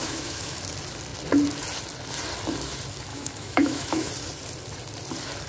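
Wooden spoon stirring sliced ghiya tori (sponge gourd) in a clay pot, scraping and knocking against the pot every second or so, over a steady sizzle of frying masala.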